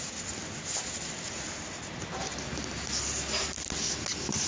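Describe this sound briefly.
Handling noise from the camera being set up close to the lens: scattered sharp clicks and knocks with rustling.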